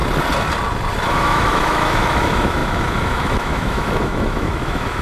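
KTM RC motorcycle's engine running steadily at low riding speed, heard from the rider's seat with wind rumbling on the microphone.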